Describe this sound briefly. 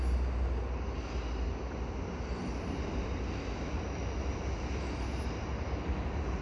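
Ex-GO Transit EMD F59PH diesel locomotive approaching at the head of a commuter train: a steady rumble of its engine and its wheels on the rails.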